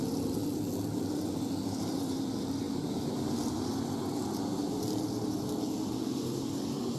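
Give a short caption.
A pack of Modified race cars' engines running together at low speed, a loud, steady drone of many engines overlapping, with no sharp revving.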